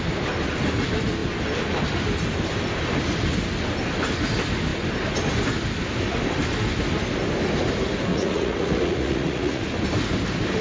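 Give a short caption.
Coal train hopper cars rolling past on steel rails: a steady, loud rumble of wheels on track, with the clickety-clack of wheels passing over rail joints scattered throughout.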